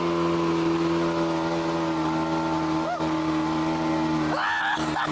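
Boat outboard motor running at a steady pitch, heard from aboard the boat, with a brief voice-like sound near the end.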